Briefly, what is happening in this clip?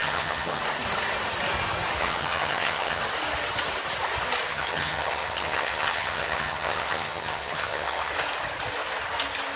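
Hail falling steadily: a dense hiss of hailstones striking grass and a ledge close by, with many small sharp hits, over a low rumble.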